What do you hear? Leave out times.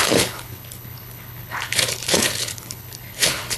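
Plastic wrapping of a polyester-filled package crinkling in irregular bursts as a baby's hands and face press and grab at it.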